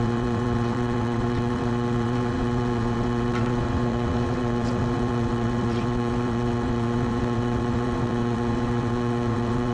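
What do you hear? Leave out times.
Steady electrical mains hum, a low buzz with a ladder of higher overtones that does not change, typical of the ballasts of floodlights over a tennis court.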